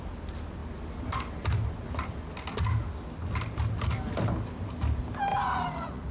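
Kick scooter knocking and clattering on asphalt in a series of sharp knocks as the rider tries to pop a wheelie from standing. About five seconds in comes a boy's short cry, falling in pitch, as he loses his balance.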